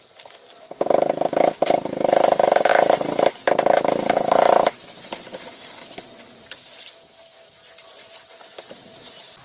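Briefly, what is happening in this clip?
Olivine green sand being rammed into a wooden mold frame with a hand rammer: a run of sharp taps and knocks.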